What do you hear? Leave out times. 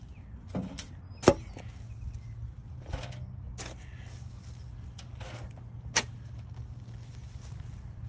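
Steel shovel digging in a flower bed: irregular scrapes and thuds of the blade cutting into soil and roots, with clods dropped into a wheelbarrow.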